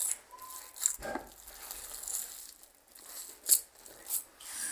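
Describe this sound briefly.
A hand kneading raw kibe mixture of ground beef and bulgur wheat in a plastic bowl: soft, wet squishing with a few short sticky clicks.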